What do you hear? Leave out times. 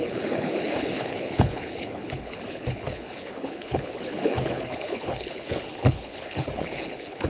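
Creek water rushing and splashing around a kayak's bow as it runs a choppy riffle, with frequent short knocks and slaps of water against the hull and camera.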